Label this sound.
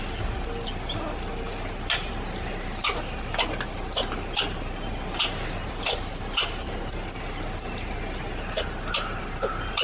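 squirrel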